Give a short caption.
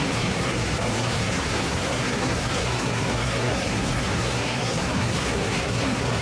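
Water flowing and trickling steadily into a shallow garden pond, an even rushing hiss.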